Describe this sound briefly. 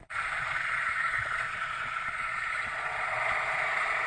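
Underwater sound of a sea-urchin harvesting ROV over the seabed.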